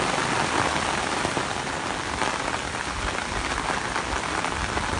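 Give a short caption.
Heavy rain pouring onto a wet, water-covered road: a steady hiss of rain on the surface.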